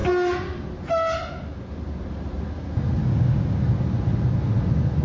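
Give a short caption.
Electric train running at speed, heard from inside the driver's cab as a steady rumble of track and running noise.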